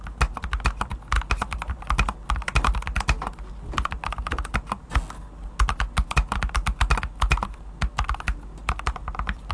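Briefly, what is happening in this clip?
Fast, continuous typing on a Nimbleback NB681 mechanical keyboard with Gateron Yellow Pro linear switches and Mars doubleshot PBT Cherry-profile keycaps: a dense, unbroken run of keystroke clacks.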